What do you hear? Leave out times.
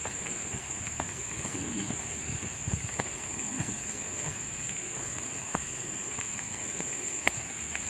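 Steady high-pitched drone of insects, such as cicadas or crickets, in the bushes, with scattered light clicks over it.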